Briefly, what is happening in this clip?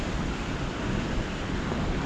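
Strong wind blowing and buffeting the microphone in a steady, gusty rush with a heavy low rumble.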